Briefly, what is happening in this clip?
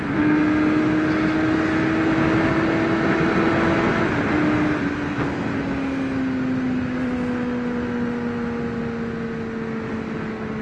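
2003 Honda CBR600RR's inline-four engine accelerating hard through the gears.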